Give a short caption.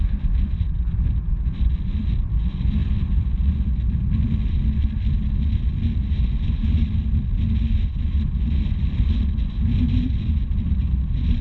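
Car driving at speed.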